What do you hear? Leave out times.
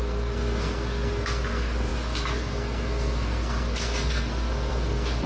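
Kitchen clatter: a few light clicks and knocks of dishes and utensils.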